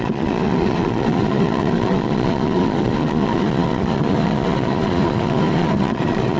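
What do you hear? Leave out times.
A motorcycle-powered rail cart (brujita) running steadily along the railway track. Its wheels rattle on the rails under a continuous engine drone.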